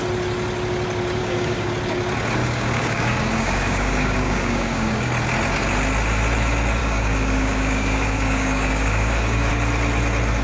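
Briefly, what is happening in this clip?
Heli forklift engine running under load and revving up and down in repeated swells while the forklift inches a heavy machine, with a whine that rises and falls with the revs.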